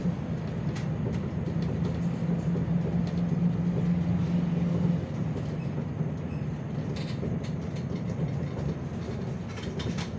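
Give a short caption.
City bus engine running under way, heard from inside the cabin with road noise and scattered rattles.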